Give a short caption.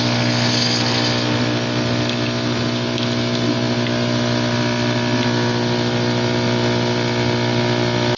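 Nescafé Barista coffee machine brewing, its pump running as coffee pours into a cup.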